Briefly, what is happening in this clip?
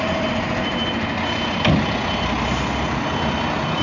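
Fire engine's reversing alarm beeping in a steady, evenly spaced high pitch over the truck's diesel engine running as it backs up.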